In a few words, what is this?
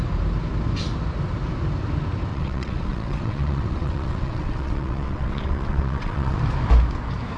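traffic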